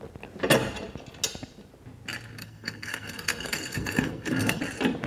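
Metal carriage bolts, washers and lock nuts clinking against a metal compressor mounting bracket as they are set in place and the nuts are threaded on loosely by hand. Two sharp clicks come in the first second and a half, then a run of rapid small metallic clicks and rattles from about two seconds in.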